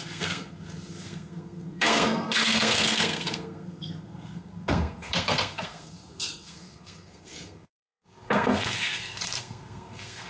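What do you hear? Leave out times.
Metal baking tray clattering and clinking against the oven rack and hob as it is handled.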